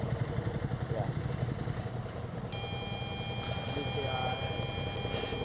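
Motorcycle engine idling with a steady, evenly pulsing low rumble.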